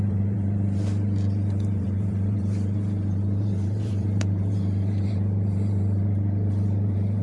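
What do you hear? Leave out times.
Freight train of open wagons hauled by a VL80T electric locomotive rolling steadily past: a constant low hum with a few sharp clicks and clacks from the wheels and wagons.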